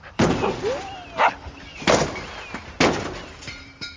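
Three sharp cracks, the first about half a second in and the others about a second apart, each trailing off quickly. Short, higher yelping cries come in between.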